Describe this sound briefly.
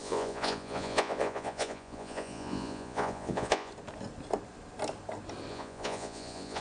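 Hands fitting the metal TV-mount brackets and their bolts on the back of a flat-screen TV: an irregular run of clicks, taps and scraping of metal parts.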